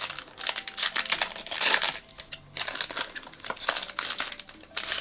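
Foil wrapper of a Pokémon booster pack crinkling and tearing as it is ripped open by hand, in a run of crackly bursts.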